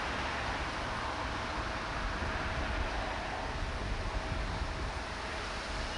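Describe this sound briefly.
Steady distant traffic noise.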